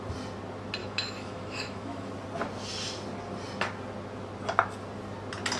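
Ceramic plates and bowls being stacked onto a tray as a table is cleared: a scattering of sharp, separate clinks over a steady low hum.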